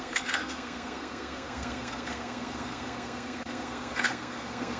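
Two short rubbing sounds, about half a second in and again near the end, as an applicator wipes finish onto a turned wooden chisel handle, over a steady low hum.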